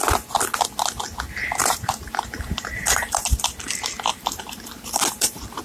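Guinea pig chewing dry crumbled herbs close up: a faint run of small, irregular crunches, with a few sharper bites.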